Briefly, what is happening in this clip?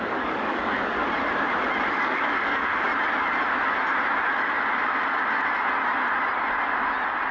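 A large flock of Ross's geese calling all at once: a dense, unbroken din of high honks.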